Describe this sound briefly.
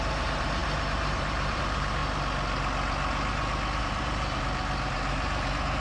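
Heavy diesel engines running steadily: the semi truck idling.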